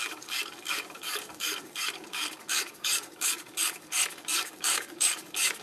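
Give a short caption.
Socket ratchet clicking while loosening a brake caliper bracket bolt.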